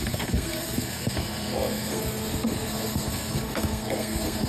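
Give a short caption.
Tofu cubes and green bell pepper pieces sizzling in a pan as a spatula stirs them, with irregular scrapes and taps of the spatula against the pan. A steady low hum runs underneath.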